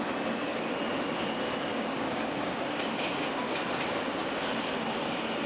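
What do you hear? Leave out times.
Inside an R160A-1 subway car running on elevated track: a steady rumble and clatter of wheels on rail.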